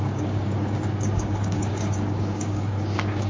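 Fingers pressing and spreading soft layered dough on a marble board, giving small scratchy ticks and a click about three seconds in, over a steady low hum.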